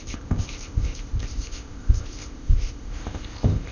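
Marker pen writing on a whiteboard: a run of short, faint scratching strokes with a few light taps.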